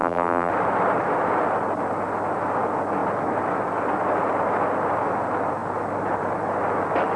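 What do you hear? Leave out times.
Gunfire on an old archival film soundtrack.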